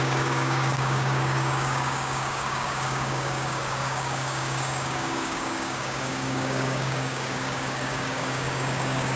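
Steady background hum and hiss, with a faint high-pitched whine and some softer tones that fade in and out.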